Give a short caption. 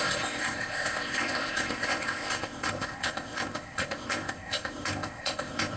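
Battery-powered Dalmatian puppy racetrack toy running: its motorized plastic staircase whirs and clatters as it lifts the puppy figures, with rapid clicking as they slide along the plastic tracks.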